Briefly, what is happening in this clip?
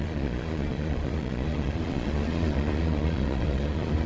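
Freight cars of a loaded rock train rolling past.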